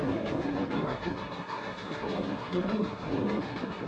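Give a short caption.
Ex-Queensland Railways steam locomotive No. 218A running along the line: a continuous mix of steam exhaust, hiss and wheels on rail that rises and falls in level.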